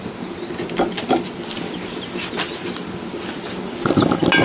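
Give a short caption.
A pot of water with bamboo shoots at a rolling boil, bubbling and crackling steadily.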